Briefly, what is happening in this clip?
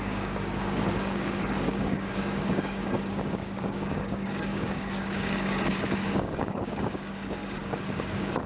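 Small narrow-gauge locomotive engine running steadily as the train pushes a flat wagon loaded with rails along the track, with the rattle of wheels on rail.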